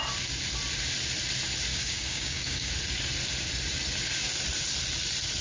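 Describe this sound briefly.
Sliced onions dropped into hot soybean oil in a pot.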